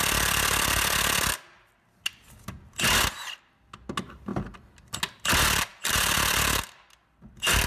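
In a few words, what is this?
impact wrench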